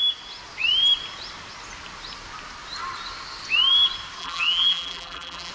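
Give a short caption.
Eurasian nuthatch singing.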